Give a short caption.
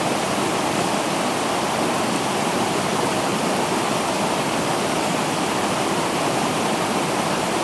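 River water rushing steadily over rocks in shallow rapids, a continuous even rush with no breaks.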